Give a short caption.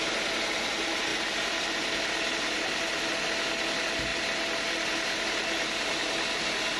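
Large band sawmill running steadily, its blade cutting a teak log.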